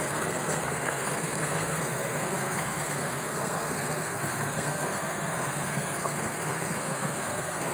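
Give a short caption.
Water rushing through a narrow concrete drainage channel: a constant, even rush.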